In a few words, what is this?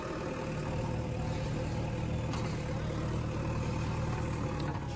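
backhoe loader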